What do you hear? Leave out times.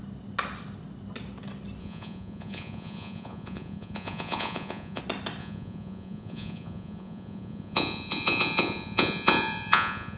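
Scattered light taps and scrapes of a measuring cup as cocoa powder is scooped and tipped into a mixing bowl.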